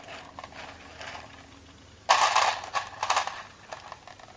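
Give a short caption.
Plastic LEGO-compatible bricks and Technic parts being handled and fitted.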